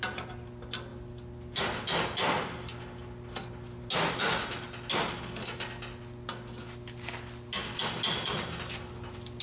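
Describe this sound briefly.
Hand hammer striking the steel exhaust pipe and flange clamped in a bench vise: several quick flurries of metal-on-metal blows with pauses between, over a steady low hum.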